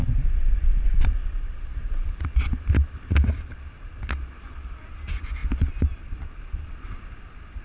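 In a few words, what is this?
raft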